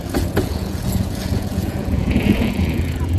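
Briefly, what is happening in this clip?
Wheels rolling over concrete: a steady low rumble, with a few sharp knocks along the way.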